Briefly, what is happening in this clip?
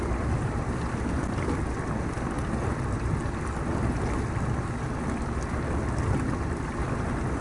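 Dishwasher running a cycle: a steady rush of water spraying and sloshing inside the tub over a low motor hum.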